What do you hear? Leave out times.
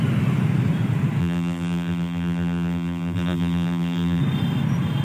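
Jammed stop-and-go traffic of many motorcycles and scooters: a steady drone of small engines running at low speed.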